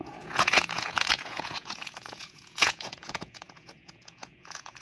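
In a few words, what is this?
booster pack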